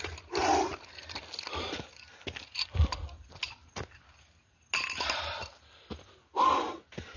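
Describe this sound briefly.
A man breathing hard in gasps and pants after a bout of nunchaku swinging, with a couple of sharp knocks as the phone is handled.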